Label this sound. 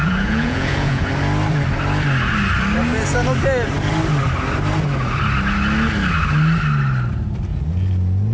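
drifting car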